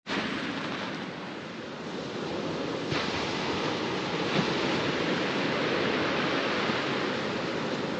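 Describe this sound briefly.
Surf breaking and washing up a shingle beach.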